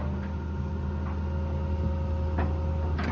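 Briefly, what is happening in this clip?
Hitachi EX200 tracked excavator's diesel engine running steadily while the hydraulics move the boom, arm and bucket, with frequent sharp clanks and knocks from the working machine.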